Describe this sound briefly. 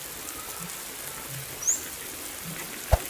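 Steady rain falling on a wet road while a motorbike approaches and passes close by.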